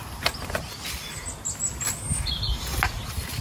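Stone knocking against stone as stones are set by hand in a dry stone wall: a few light clacks, then one sharp stone-on-stone knock about two and a half seconds in.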